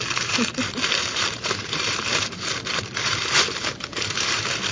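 Thin black plastic shipping pouch crinkling and rustling as it is handled and pulled open by hand, in loud, irregular crackles.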